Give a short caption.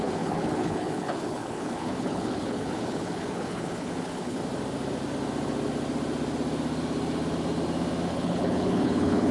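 Harley-Davidson Street Glide's V-twin engine running steadily at low road speed as the motorcycle rides through an intersection and a turn, under a light hiss of wind and road noise.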